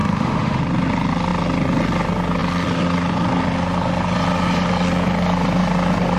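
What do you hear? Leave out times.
Guimbal Cabri G2 training helicopter hovering low: a steady rotor and engine drone with a strong low hum.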